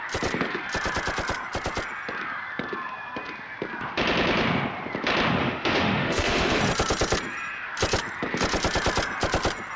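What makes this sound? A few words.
machine gun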